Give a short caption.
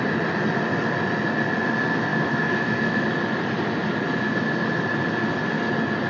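Level crossing alarm sounding one steady high-pitched tone while the barriers are down, over a steady low rumble.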